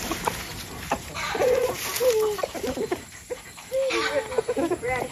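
Chickens clucking: a run of short calls, some gliding up or down in pitch, starting about one and a half seconds in.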